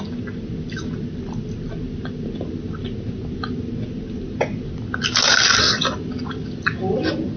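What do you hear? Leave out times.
Chewing watermelon, with small clicks.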